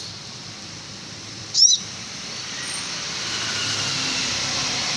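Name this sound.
sunbird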